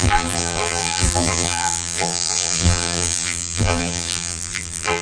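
Diced salt pork sizzling in hot grease in a skillet as it is stirred with a wooden spoon, with several short, sharp clicks through the steady frying hiss.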